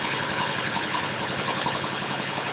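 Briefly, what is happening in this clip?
An engine runs steadily throughout.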